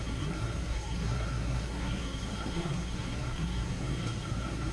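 Cabin noise inside a Boeing 777-200 taxiing slowly near the gate: a steady low rumble with a few thin, steady whines above it.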